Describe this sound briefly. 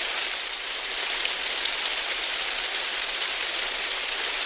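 Steady heavy rain falling on a corrugated tin roof, a dense even patter and hiss, with three brief slight dips in level.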